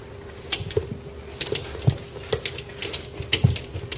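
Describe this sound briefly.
A puppy's paws and claws tapping and scratching against window glass: an irregular clatter of quick clicks coming in bursts.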